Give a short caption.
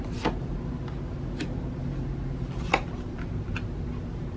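A handful of faint, short clicks and taps at irregular intervals.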